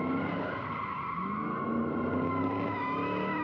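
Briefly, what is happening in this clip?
Car tyres squealing in a long, wavering screech while the car's engine revs up and down underneath, as at a drift or burnout.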